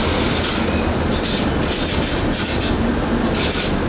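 Marker pen writing on a cut wooden disc: a run of short, scratchy strokes, several close together at times.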